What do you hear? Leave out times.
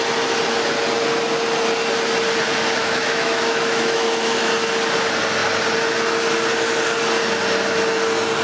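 Sebo X1.1 upright vacuum cleaner, fitted with a new brushroll, switched on and running on carpet. The motor spins up to a steady high whine with airflow hiss.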